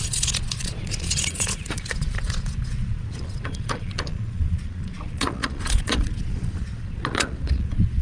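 A bunch of keys jangling and clicking against the metal lock of a truck-bed trimmer rack as the string trimmer is unlocked, a scattered run of small metallic clinks over a low steady hum.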